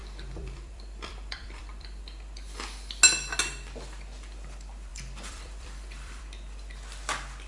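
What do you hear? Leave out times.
Metal spoon scraping and clinking against a glass bowl while eating: small scattered clicks.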